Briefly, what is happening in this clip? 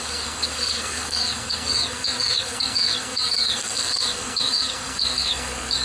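A swarm of honeybees buzzing around open hive frames, a steady low hum.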